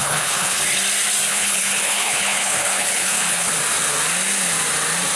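Off-road SUV's engine revving hard and holding high revs under load as it drives through mud, dipping briefly about four and a half seconds in.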